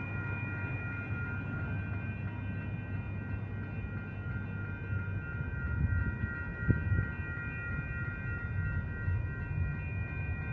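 Railroad crossing warning bell ringing steadily at a light-rail grade crossing, a chord of several high tones, over a low rumble of traffic. A single thump comes about seven seconds in.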